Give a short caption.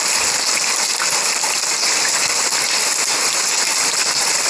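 Steady rain falling: an even hiss with many small drops tapping and an occasional sharper drip.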